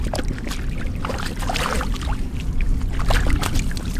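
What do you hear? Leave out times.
Mudfish thrashing and splashing in shallow muddy water as hands grab at them: a string of short wet slaps and splashes.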